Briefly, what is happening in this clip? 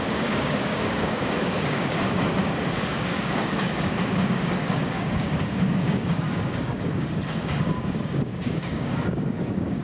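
KiHa 47 diesel railcar pulling out of a station.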